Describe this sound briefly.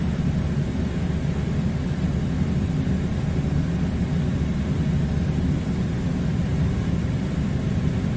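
Steady low rumbling noise, even and unbroken, with no separate events.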